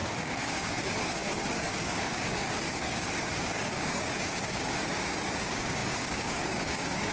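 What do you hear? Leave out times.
Waterfall falling onto rocks and into a pool, a steady, unbroken rush of water heard close up.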